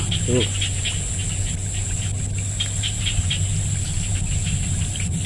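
Insects chirping in quick, faint pulses over a steady low hum.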